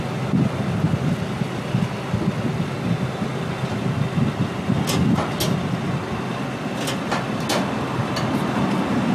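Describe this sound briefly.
Irregular sharp clicks, knocks and short rattles of gear being handled at a vehicle, in clusters, over a steady low background rumble.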